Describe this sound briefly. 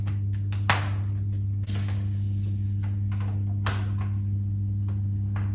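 Sharp plastic clicks and taps from Nanoleaf Elements hexagon light panels being handled and pressed onto a wall mount.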